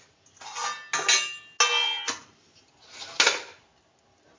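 A stainless steel thali plate being set down and moved on a stone counter: a few metallic clanks, the loudest about two seconds in with a brief ring.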